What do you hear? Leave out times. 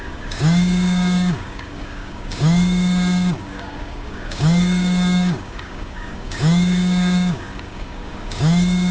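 Samsung smartphone vibrating on a bed with an incoming call.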